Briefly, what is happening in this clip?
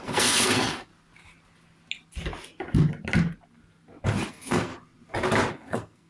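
Hands handling hard plastic drone parts and a moulded plastic packaging tray.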